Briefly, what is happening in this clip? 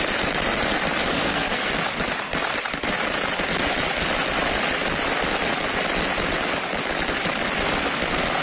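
A Standard Fireworks 1000-wala firecracker string bursting non-stop: a dense, unbroken crackle of rapid small bangs.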